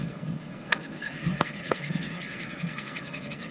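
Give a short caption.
Fire-by-friction hand drill: a hard wooden stick spun back and forth between the palms in a notch in a soft wood board, giving a rapid, rhythmic dry scraping of wood on wood as the friction heats the notch to make an ember.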